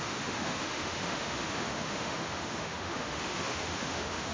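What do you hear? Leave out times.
River water pouring over a log and splashing into foaming white water: a steady, loud rush.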